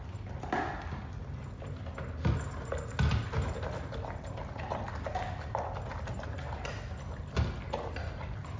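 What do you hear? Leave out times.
A Great Dane eating raw food from a stainless steel bowl in a raised wooden feeder: chewing and licking, with irregular knocks and clinks of the metal bowl.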